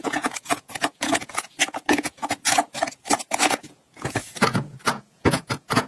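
Rapid clicking and clacking of plastic lipstick tubes, boxes and makeup cases being set down into clear acrylic organizers, with a brief sliding sound a little past the middle.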